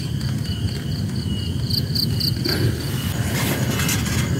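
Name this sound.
insects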